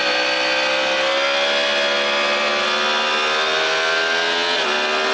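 Sport motorcycle engine at high revs at full throttle, its pitch climbing slowly, then dropping once about four and a half seconds in at an upshift. Heavy wind rush on the bike-mounted microphone.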